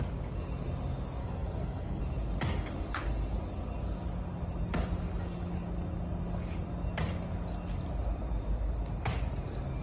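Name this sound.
pickaxe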